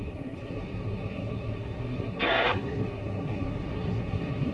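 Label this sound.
freight train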